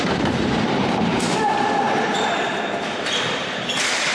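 Ball hockey play around the net: sharp clacks of sticks and ball on the concrete floor, the loudest about one and a half seconds in and again near the end, with players' voices, all echoing in a large arena.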